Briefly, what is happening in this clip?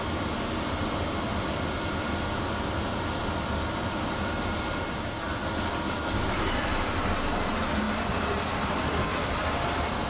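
Haas five-axis CNC mill pre-drilling a chromed steel swivel spindle under flood coolant.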